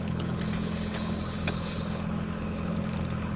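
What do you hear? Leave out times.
Boat outboard motor idling with a steady low drone.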